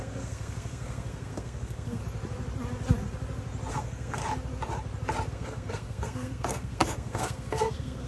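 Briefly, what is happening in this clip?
Honey bee colony buzzing in a steady hum over open hive boxes, with a few sharp clicks scattered through.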